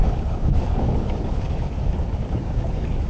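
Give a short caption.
Wind buffeting the microphone over open, choppy sea water: a low, gusting rumble with splashing wavelets.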